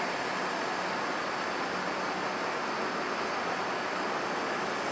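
Steady city street traffic noise, an even rush of passing vehicles with no single event standing out.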